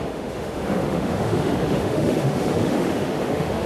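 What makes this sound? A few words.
ocean waves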